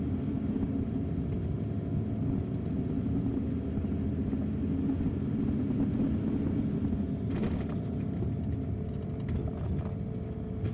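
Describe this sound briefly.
Caterpillar C13 ACERT diesel of an MCI D4500CL coach, heard from inside the coach as it drives, its pitch rising and falling.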